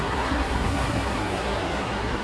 Chelsea, New York, NY, USA - Chelsea Market Crossroad
Saturday afternoon under the high line
at a cross road with tourists surrounding